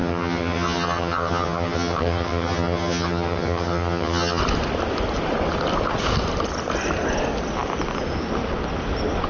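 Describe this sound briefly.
Steady rushing noise of river water and wind on the microphone around a wading fly fisherman, with faint rustles as the fly line is cast.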